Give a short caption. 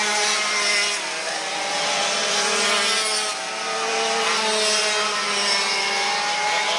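A pack of two-stroke twin-engine racing karts running at speed, several high buzzing engines overlapping. Their pitch rises and falls over and over as the karts come past.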